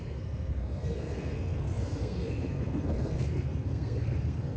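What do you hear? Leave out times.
Double-stack intermodal freight train's container cars rolling past: a steady rumble of steel wheels on rail, with wavering high wheel squeal and occasional sharp clicks.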